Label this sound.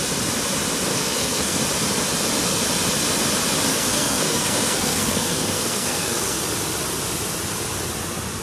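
firework fountain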